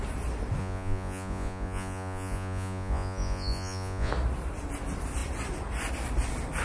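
Street ambience: a steady low rumble of city traffic, with light scuffing footsteps about twice a second. A short high chirp comes about three and a half seconds in.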